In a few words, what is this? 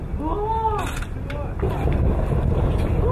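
vocal call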